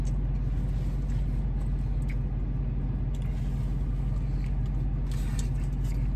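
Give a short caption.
Car engine idling, a steady low rumble heard from inside the cabin, with a few faint clicks and chewing sounds from eating.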